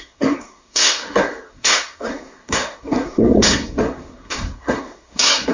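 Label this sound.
hand slap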